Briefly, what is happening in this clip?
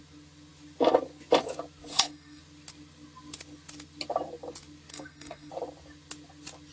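Small paring knife slicing fresh strawberries held in the hand, making irregular small clicks and taps as the pieces drop into a clear bowl, with a few louder taps. A steady low hum runs underneath.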